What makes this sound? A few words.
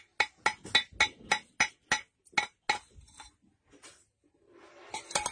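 charcoal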